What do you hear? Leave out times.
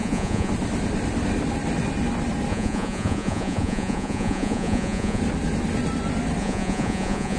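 Steady running noise of trains at speed: a continuous rumble of wheels on rail mixed with rushing wind, with no let-up.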